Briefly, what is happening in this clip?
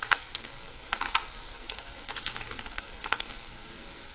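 Typing on a computer keyboard: irregular keystrokes in short bursts and pauses, over a steady low hum.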